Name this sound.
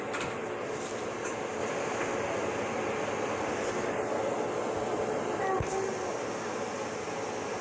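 handling noise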